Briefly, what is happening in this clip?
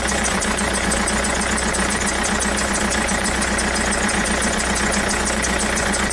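Tractor engine running steadily at idle.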